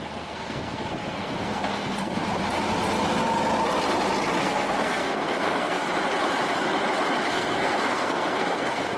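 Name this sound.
freight train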